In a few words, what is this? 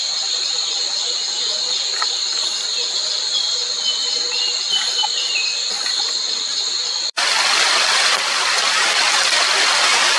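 rain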